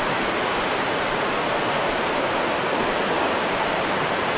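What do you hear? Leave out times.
Cascading water from nearby waterfalls, a steady, even rush of running water.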